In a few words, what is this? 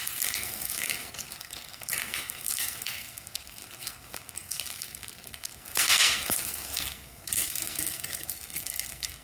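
slime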